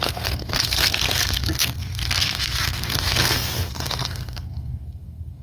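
Plastic wrappers crinkling and crackling as they are handled, stopping about four and a half seconds in.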